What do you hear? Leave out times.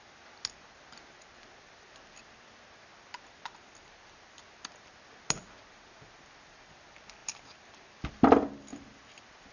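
Scattered light metallic clicks of a wire circlip being worked into the wrist-pin bore of an aluminium piston with needle-nose pliers.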